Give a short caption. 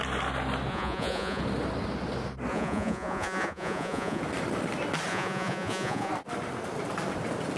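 Skate wheels rolling hard over stone pavement and ledges.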